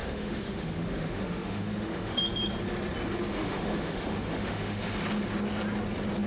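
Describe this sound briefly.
Tosaden streetcar running along its tracks, heard from inside the car: a steady low motor and rail hum that grows gradually louder.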